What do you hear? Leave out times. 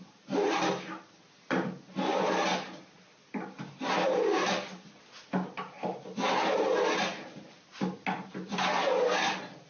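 Metal plow plane cutting a groove along the edge of a wooden board, stroke after stroke, each one shaving wood.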